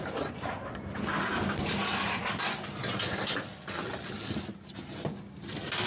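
Steel scaffold pipes clinking and clattering against each other, with scattered sharp metallic knocks, over a steady low machine hum.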